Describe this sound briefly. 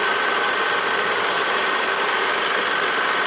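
Steady mechanical whirr of a film projector running, with a constant high whine over it and no other sound.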